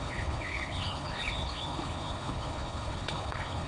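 Outdoor ambience with a steady low hiss and birds chirping, then two sharp clicks about a quarter of a second apart, about three seconds in.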